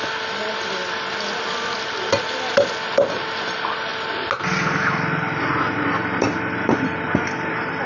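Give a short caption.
A knife chopping into a fish on a board.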